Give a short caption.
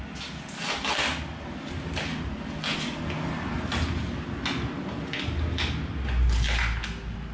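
Tape being peeled off painted sheet metal in the engine bay: irregular crackly tearing and clicks with occasional sharper knocks and a couple of low bumps.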